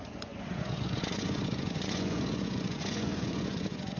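2022 Harley-Davidson Softail's Milwaukee-Eight V-twin running through a Jekill & Hyde exhaust with short headers and short mufflers, its flaps closed in the quiet mode. The engine is blipped about three times.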